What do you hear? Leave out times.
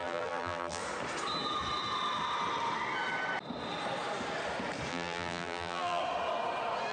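Indoor hockey game in an echoing sports hall: voices calling out over repeated knocks of sticks on the ball.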